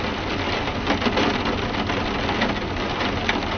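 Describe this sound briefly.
Steady soft rain tapping on windows, with scattered sharper drops standing out now and then.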